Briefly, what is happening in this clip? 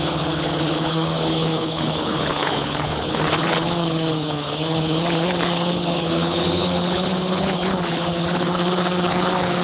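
DJI Flamewheel F450 quadcopter's electric motors and propellers whining steadily in flight.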